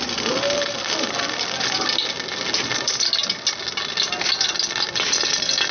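Soybean oil being poured in a steady stream into a large hot metal pot, crackling and sizzling as it heats on the pan.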